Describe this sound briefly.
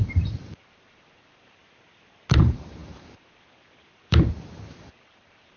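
A handful of sudden knocks and taps, five in all.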